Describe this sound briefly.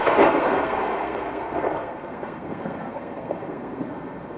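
Aerial firework shell bursting.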